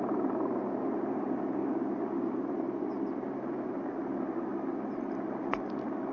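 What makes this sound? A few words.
helicopter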